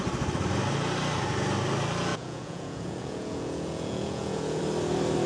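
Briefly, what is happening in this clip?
Motor vehicle engine noise.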